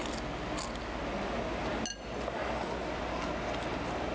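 Eating utensils clinking against ceramic bowls, with one sharp, ringing clink about two seconds in and a few lighter clicks around it, over steady room noise.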